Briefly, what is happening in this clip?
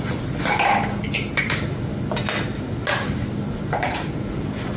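Measuring spoon clinking and scraping in a salt jar as teaspoons of salt are scooped out: a handful of light clinks.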